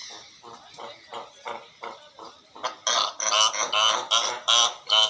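Cape fur seals barking in a rapid run of calls, about three or four a second, growing much louder about three seconds in.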